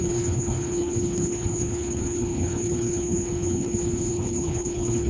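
Night insects trilling in one high, unbroken note, over a low steady hum and a constant background rush.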